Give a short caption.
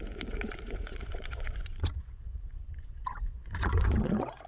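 Underwater sound through a camera housing: scuba exhaust bubbles gurgling in loud surges.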